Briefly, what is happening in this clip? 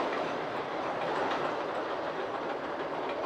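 Train passing on a heritage line.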